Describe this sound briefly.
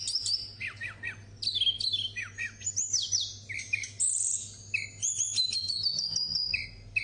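A caged tledekan pring songbird singing without pause: fast, varied phrases of loud high whistles, slurred notes and rapid trills. A faint low hum runs underneath.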